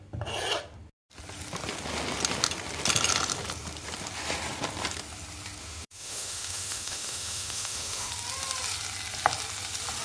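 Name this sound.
frying food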